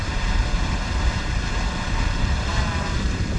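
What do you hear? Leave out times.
Wind buffeting the camera's microphone, a low, gusting rumble that rises and falls in strength.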